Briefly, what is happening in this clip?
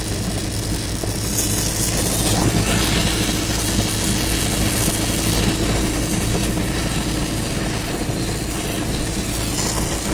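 Gas welding torch flame hissing steadily as it heats a thin aluminium tube for brazing with an aluminium rod, over a steady low mechanical hum.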